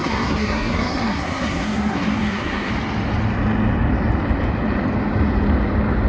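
Outboard motor of a small inflatable boat running steadily at speed out on the water, heard from a distance as a steady drone that grows a little louder near the end, with wind rumbling on the microphone.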